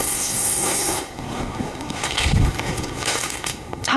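A high, steady hiss that stops abruptly about a second in, followed by quiet with a few faint scattered clicks.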